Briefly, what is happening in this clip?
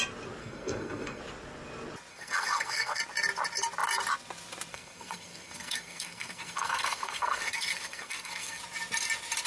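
Light clicks, taps and rustles of hands handling wires, a small circuit board and the lamp base while wiring it, in scattered clusters with short pauses between.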